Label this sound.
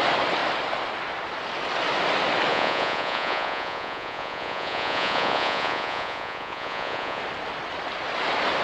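waves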